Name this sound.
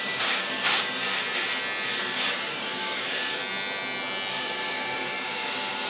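beard trimmer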